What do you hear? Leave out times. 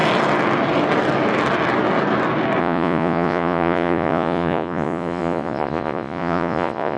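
Avro Vulcan XH558's four Rolls-Royce Olympus turbojets running loud and steady as the delta-wing bomber banks overhead.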